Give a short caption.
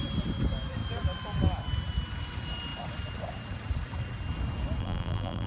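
Electric ducted-fan whine of a Freewing F-18 radio-controlled model jet in flight, a high steady tone that drifts slowly up and down in pitch as it passes, over wind rumbling on the microphone.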